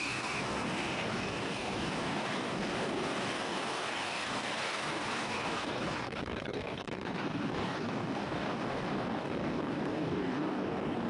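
F-35B Lightning II jet engine running loud at high power for a short takeoff from a ship's deck: a dense jet roar with a high whine that slides slightly lower over the first couple of seconds. About six seconds in, the sound loses much of its high hiss.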